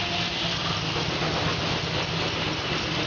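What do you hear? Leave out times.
Keck-Gonnerman steam traction engine running steadily while belted to a sawmill, with a continuous rushing hiss that grows stronger in stretches.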